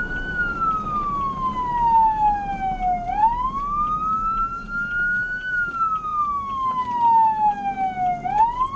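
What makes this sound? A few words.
siren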